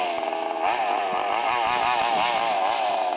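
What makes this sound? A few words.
RC car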